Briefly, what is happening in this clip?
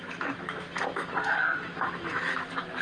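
Eating cooked crab by hand, close to the microphone: shell pieces picked and pulled apart, with wet chewing and sucking. It is heard as a run of many small crackling clicks and smacks.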